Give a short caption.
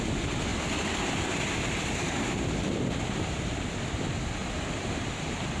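Sea surf surging and washing over rocks in a continuous white-water rush, with wind buffeting the microphone in a low rumble.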